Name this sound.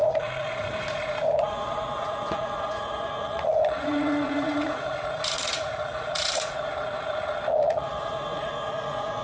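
toy excavator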